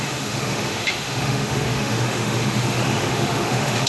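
A steady low mechanical hum, with a faint click about a second in and a few light plastic clicks near the end as a plastic modak mould is handled.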